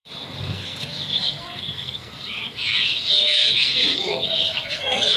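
Small birds chirping and twittering, several quick calls overlapping, louder from about three seconds in.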